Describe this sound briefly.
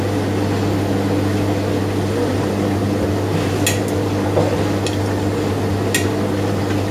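Samsung Eco Bubble front-loading washing machine running a cycle: a steady motor hum as the drum turns the laundry.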